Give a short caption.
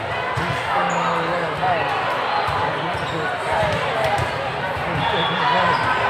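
Busy indoor volleyball hall: many overlapping voices from players and spectators, with volleyballs being hit and bouncing on the courts and short high-pitched sounds now and then, all echoing in a large room.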